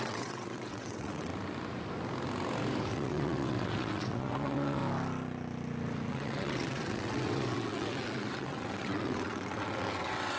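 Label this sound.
motorcycle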